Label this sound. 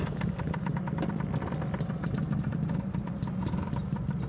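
scooter engine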